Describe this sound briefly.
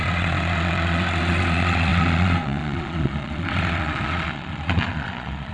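Diesel engine of a Farmtrac Champion tractor running steadily while pulling a field implement.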